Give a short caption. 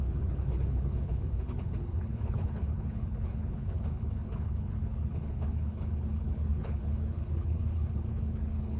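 Scania OmniCity single-deck bus's diesel engine running, heard from inside the passenger saloon.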